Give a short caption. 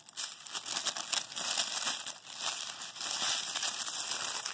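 Tissue paper wrapping crinkling and rustling as hands unwrap a gift.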